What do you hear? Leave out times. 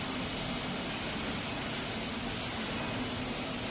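Steady loud din of an automatic paint-can body production line, its conveyors carrying tinplate 5 L can bodies, with a constant low hum and a few faint clicks.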